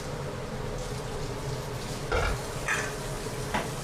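Steady frying sizzle and hiss from woks on a lit gas hob, with two light knocks about two and three seconds in.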